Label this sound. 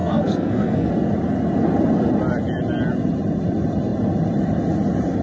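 forge burner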